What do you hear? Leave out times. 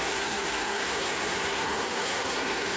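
Diesel engine of a FAW JH6 tractor-trailer labouring up a steep grade.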